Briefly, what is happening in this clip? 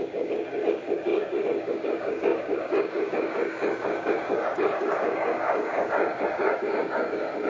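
O-scale model steam locomotives, a Lionel Clinchfield 4-6-6-4 Challenger and an MTH Erie 2-8-8-8-2 Triplex, running past with their trains: a rapid, steady, rhythmic chugging over the rumble of wheels on three-rail track.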